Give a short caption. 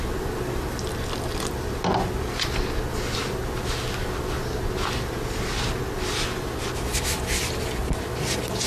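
A hand mixing wet flour into a dough in a plastic bowl: soft squishing and scraping, over a steady low hum.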